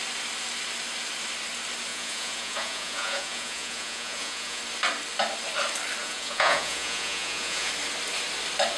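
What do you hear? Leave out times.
Diced chicken sizzling steadily in olive oil in a hot nonstick skillet, with a few sharp clacks of a metal utensil against the pan as the pieces are turned.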